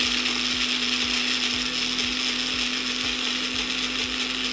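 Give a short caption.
Small electric food processor running steadily at one speed, a constant motor hum with a whir, as it chops fresh herbs, garlic and oil into a green dressing.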